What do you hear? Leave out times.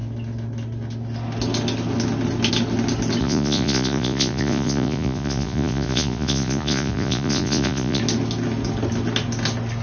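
Kitchen tap running into a stainless steel sink.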